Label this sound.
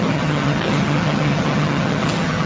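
fan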